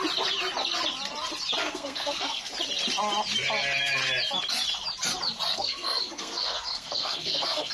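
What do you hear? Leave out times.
Free-range village chickens (ayam kampung) clucking.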